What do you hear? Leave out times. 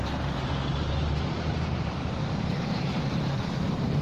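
Road traffic.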